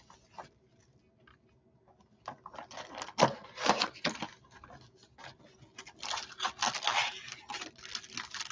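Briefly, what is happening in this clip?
Plastic wrapping and cardboard packaging of a trading-card box crinkling and tearing as it is unwrapped and opened by hand, in three spells of crackling with short pauses between.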